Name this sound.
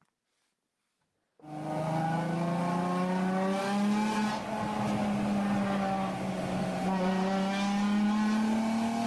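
car engine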